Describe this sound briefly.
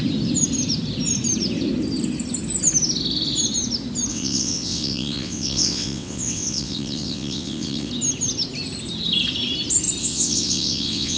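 Small birds chirping and twittering continuously in many quick, mostly falling notes, over a low steady background noise.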